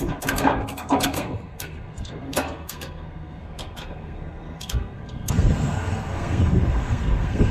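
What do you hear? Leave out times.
Ratchet strap being cranked tight over a load of steel pipe.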